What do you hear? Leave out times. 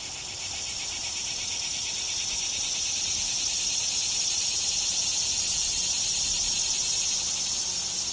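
A steady chorus of insects.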